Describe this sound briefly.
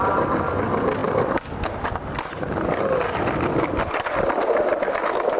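Skateboard wheels rolling over a concrete sidewalk in a steady, continuous rumble, with a few sharp clacks of the board.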